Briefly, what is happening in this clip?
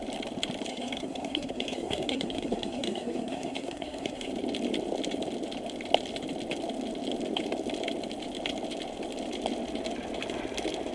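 A small motor running steadily with an even mechanical whirr, muffled as heard underwater, with a couple of sharp clicks.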